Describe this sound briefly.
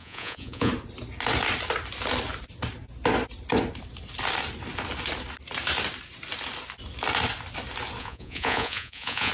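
Soft chalk blocks crushed and crumbled in bare hands: a dense, irregular run of crunches and crumbles.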